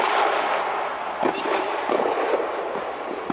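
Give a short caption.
Tennis rackets hitting the ball during a doubles rally.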